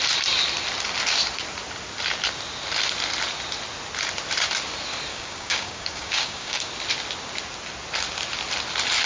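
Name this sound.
plastic bag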